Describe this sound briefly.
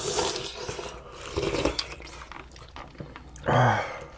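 Eating sounds from spicy pollack stew: chewing and slurping as spoonfuls of broth and pieces of fish and kimchi are eaten, in a few separate bursts.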